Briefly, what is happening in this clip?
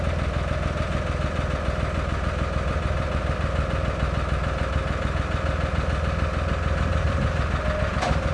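Narrowboat's inboard diesel engine chugging steadily.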